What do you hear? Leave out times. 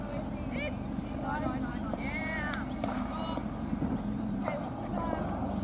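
Open-air field sound at a cricket ground: players' distant calls and shouts ring out across the field now and then, with a few sharp clicks and a low steady hum.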